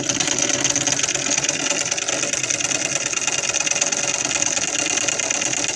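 Small homemade solenoid engine running on a 15 farad supercapacitor, its coil pulling the plunger and turning the flywheel with a rapid, even mechanical clatter.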